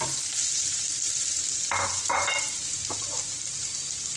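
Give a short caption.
Spice paste and whole spices sizzling in oil in a pan, with a few sharp knocks of a wooden spatula.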